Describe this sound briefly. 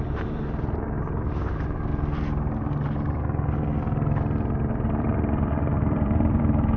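Helicopter flying overhead.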